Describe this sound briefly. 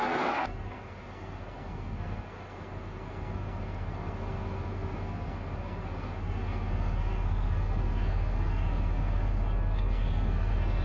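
Heavy diesel engines of road-building machines running steadily.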